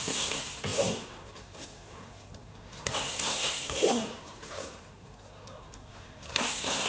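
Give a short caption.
Two fighters drilling a punching combination on a mat.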